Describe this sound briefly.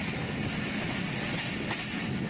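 Express passenger train running through a station at speed, heard from an open coach doorway: a steady rumble and rush of wheels on rail, with a few clacks as the wheels pass over rail joints.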